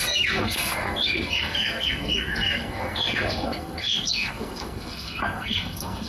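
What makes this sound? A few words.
birds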